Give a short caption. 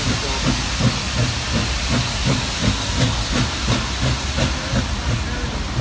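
NSWGR 36 class 4-6-0 steam locomotive 3642 pulling away: a loud hiss of steam from its cylinder drain cocks.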